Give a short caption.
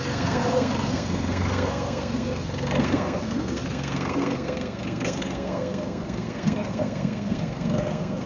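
Small petrol engine driving a belt-driven sago palm grater, running steadily with a high whine from the spinning grating drum.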